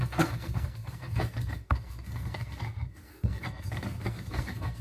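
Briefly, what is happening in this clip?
Pestle grinding ginger in a mortar (Indonesian ulekan and cobek).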